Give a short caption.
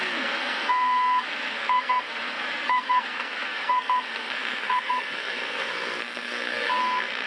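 CHU Canada time-signal broadcast heard through a Hallicrafters S-38D shortwave receiver's speaker.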